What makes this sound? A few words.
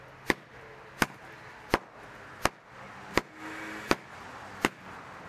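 carpet beater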